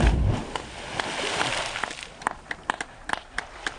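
A person plunging feet-first into deep water: one sharp, heavy splash about a quarter second in, then spray showering back onto the surface and fading over about two seconds, followed by scattered drips and plops.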